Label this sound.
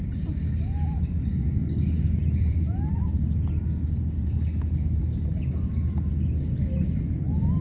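animal calls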